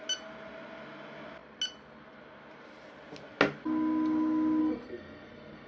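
Mingda Magician X 3D printer's touchscreen beeping: two short beeps, a click just before three and a half seconds in, then a buzzer tone held for about a second as a print starts.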